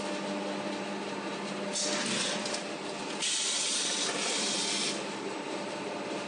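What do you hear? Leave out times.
Automatic clay-cutting machine on a pug mill running with a steady motor hum.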